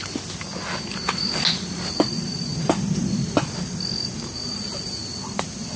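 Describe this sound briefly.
Steady high-pitched chorus of insects, pulsing on and off, with a scattering of short sharp clicks and taps.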